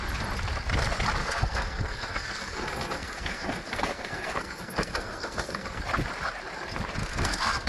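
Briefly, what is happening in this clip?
Mountain bike riding down a dirt and rocky trail: wind rumbling on the microphone, tyres running over dirt and rocks, and frequent clicks and rattles from the bike.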